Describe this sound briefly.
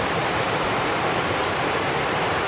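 Mountain stream rushing over rocks in a beech wood.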